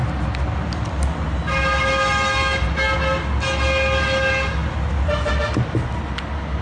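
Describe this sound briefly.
A horn sounding.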